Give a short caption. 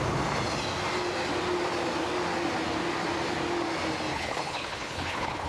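JR 485-series electric multiple unit passing through a station at speed.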